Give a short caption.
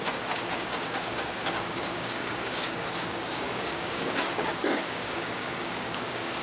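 A paintbrush dabbing and rubbing paint onto a painted fascia board, giving a string of faint soft taps and brushing.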